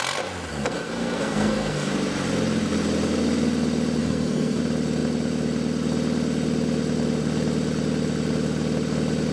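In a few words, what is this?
car engine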